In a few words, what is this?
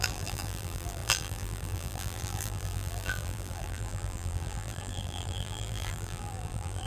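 dry leaves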